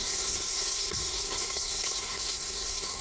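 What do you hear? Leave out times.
Sliced onions and spices frying in hot oil in a clay pot, stirred with a metal slotted spatula.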